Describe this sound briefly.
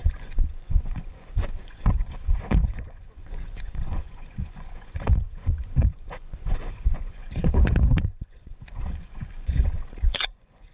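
Kayak paddling: the paddle blade splashing through the water.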